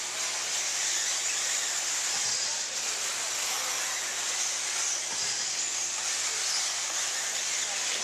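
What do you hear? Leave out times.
Several 1/8-scale electric off-road RC buggies running on a dirt track: a steady, high-pitched motor whine with tyre noise, and a few low thumps.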